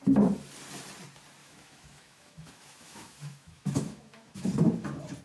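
Plastic shopping bags being set down on a carpeted floor: a heavy thump with crinkling plastic about half a second in, then more rustling and bumping of bags twice near the end.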